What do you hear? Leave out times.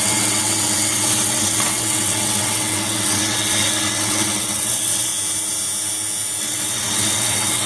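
775 DC hobby motor belt-driving a small tool-post grinder spindle, its wheel grinding induction-hardened steel: a steady motor hum and whine with grinding hiss.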